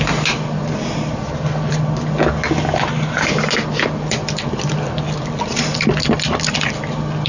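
Foil lid being peeled off a plastic cup of crème fraîche and the cup being handled, giving scattered small crinkles and clicks.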